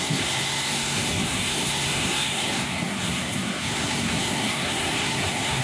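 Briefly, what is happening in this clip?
Case IH 8250 Axial-Flow combine harvesting corn.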